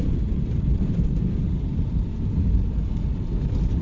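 Steady low rumble of a moving vehicle, heard from on board.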